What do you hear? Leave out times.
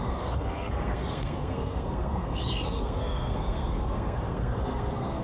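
Small songbirds chirping and calling in short, quick runs of high notes, scattered through, over a steady low background rumble.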